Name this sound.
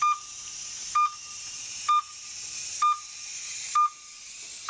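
scissor lift alarm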